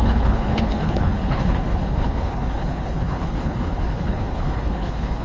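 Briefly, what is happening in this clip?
Car engine and road noise heard from inside the cabin.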